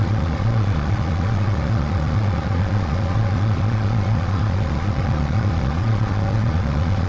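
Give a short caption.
A steady, unchanging low mechanical hum with a faint hiss, such as a fan or appliance running in the room.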